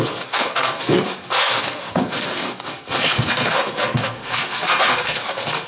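Large cardboard box being tugged and shifted, with irregular scraping and rubbing of cardboard on cardboard as its lid, held down by tape, is worked at.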